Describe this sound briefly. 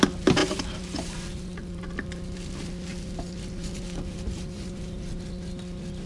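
Hand work in a car engine bay.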